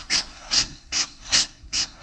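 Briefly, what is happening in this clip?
Egyptian geese honking over and over in quick succession, a harsh repeated territorial call.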